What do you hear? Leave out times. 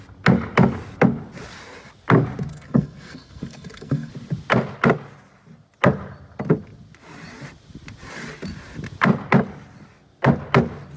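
Claw hammer knocking on a timber block laid across foam insulation board, driving the board down into its frame for a friction fit. The blows come in quick bursts of several knocks with short pauses between.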